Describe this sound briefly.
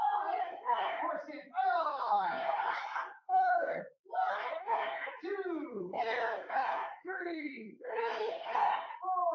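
A class of young martial arts students shouting in unison.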